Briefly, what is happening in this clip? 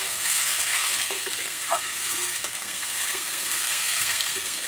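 Rice sizzling as it toasts in ghee and oil in a metal kadai, with a long metal spatula scraping and clicking against the pan as it is stirred.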